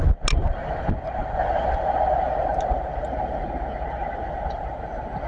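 CrossCountry HST (InterCity 125) running away along the line, the drone of its Class 43 power car's diesel engine and the rumble on the rails fading steadily as it recedes.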